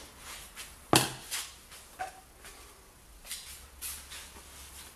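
A few sharp clicks and knocks of hand tools and plastic engine parts being handled, the loudest about a second in, followed by softer rustling strokes.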